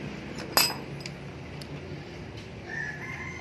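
A rooster crowing faintly in the background near the end. About half a second in comes one sharp metallic clink, the loudest sound, over a low steady hum.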